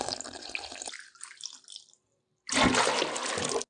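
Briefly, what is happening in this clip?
A string of short, separate kitchen sounds with gaps between.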